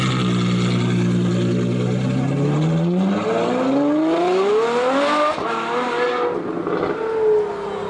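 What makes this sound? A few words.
car engine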